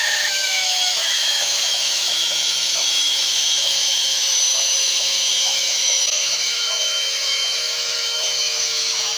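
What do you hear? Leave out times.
Electric power sander running steadily and loudly, a continuous motor whine over a hissing rush.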